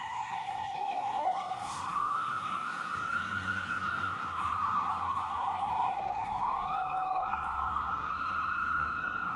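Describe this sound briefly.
Street traffic with a low engine rumble.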